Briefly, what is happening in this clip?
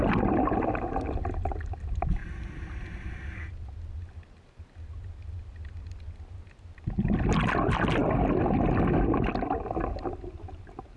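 A scuba diver breathing on a regulator underwater.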